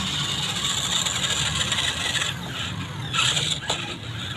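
Two toy RC rock crawlers' electric motors and gearboxes whirring steadily as they strain against each other on a tow strap. The sound shifts in the middle, and there is a sharp click about three and a half seconds in.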